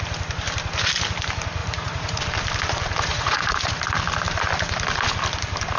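Dry banana leaves crackling and rustling as they are pulled and broken by hand, in irregular bursts, the loudest near the end.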